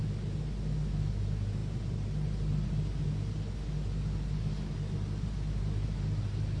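Loud, steady low hum and rumble with an even hiss over it.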